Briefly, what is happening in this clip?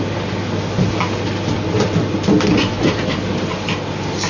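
Small dog nosing and pushing an inflated rubber balloon, with scattered soft bumps and light clicks and a little panting.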